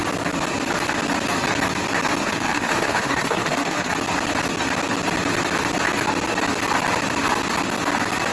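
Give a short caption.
Lottery draw machine running: a steady motor and air noise, with light plastic balls clattering as they tumble around inside a clear acrylic drum.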